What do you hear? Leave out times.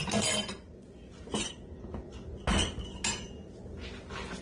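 A metal fork clinking and scraping against a ceramic bowl as the last of the beaten eggs are scraped out: three quick taps.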